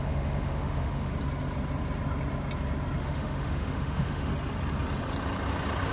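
Pickup truck engine idling: a steady low hum with no change in speed.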